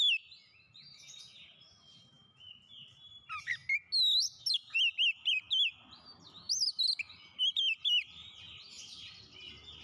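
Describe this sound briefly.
Oriental magpie-robin singing loud phrases of rapid, sliding whistled and chattering notes.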